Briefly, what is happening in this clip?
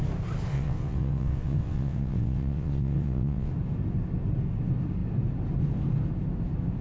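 Steady low rumble of a car's engine and tyres heard from inside the cabin while it moves slowly, with a few brief faint noises over it.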